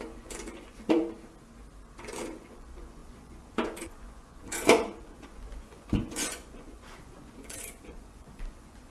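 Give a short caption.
Irregular light clicks and taps of small hard parts being handled on a workbench, with a few sharper knocks now and then.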